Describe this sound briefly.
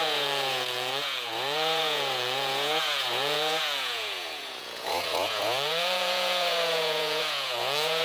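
Two-stroke chainsaw driving a mini power-gouge disc attachment, cutting a groove along a log.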